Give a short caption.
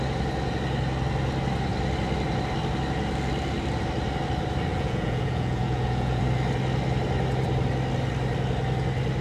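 Heavy diesel engine of a loaded cargo barge running at full throttle as it pushes against the current through a sluice gate, a loud, steady deep drone.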